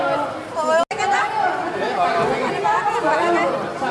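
Several people talking at once, indistinct chatter. The sound cuts out completely for an instant about a second in.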